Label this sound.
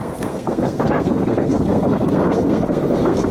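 wind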